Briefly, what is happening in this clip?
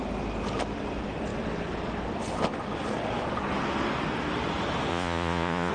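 Road traffic on a city street: cars running past in a steady wash of engine and tyre noise.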